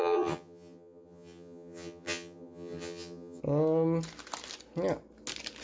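A man's held wordless vocal sound cuts off about half a second in, followed by faint clicks and rustling of trading cards and foil booster packs being handled, with a short low hum of voice around two-thirds of the way through and a few quick clicks and crinkles near the end.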